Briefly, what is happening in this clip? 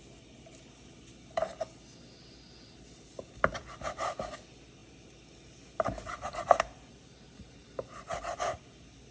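Knife cutting a log of dough into pieces on a wooden cutting board.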